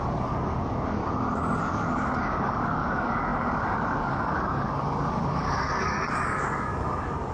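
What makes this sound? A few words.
construction equipment engine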